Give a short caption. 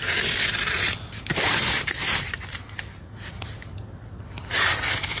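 Cardboard and plastic packaging being torn and handled as boxes are unpacked: tearing, scraping and rustling in bursts.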